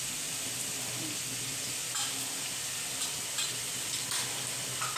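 Onion paste and ground spices sizzling steadily in hot oil in a pot, with a few sharp clicks of a metal spoon against the spice bowl, the loudest about four seconds in.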